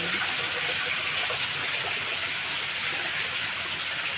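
Steady rush of running, splashing water in the koi tanks.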